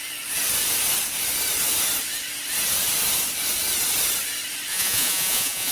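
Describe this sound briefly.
Lego NXT servo motors running the plastic gear train of a Lego Technic scissor lift.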